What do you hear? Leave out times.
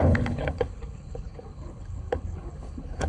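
Scattered clicks and taps of fingers handling the plastic parts and wire connectors inside a washing machine's control panel.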